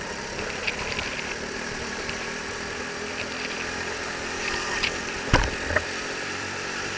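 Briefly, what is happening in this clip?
Go-kart engines running on track, heard from a camera mounted on the kart: the pitch rises and falls as the throttle opens and closes through the corners, over tyre and wind noise.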